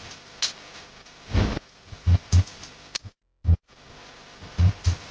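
Scattered metal clicks and light knocks of bolts, a steel spacer bracket and hand tools as they are handled and fitted to an air spring, about ten in all, some with a dull thump. The sound cuts out briefly twice about two-thirds of the way through.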